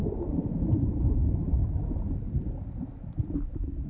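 Water noise picked up by a camera held underwater while snorkeling: a muffled, steady low rumble with a few soft knocks.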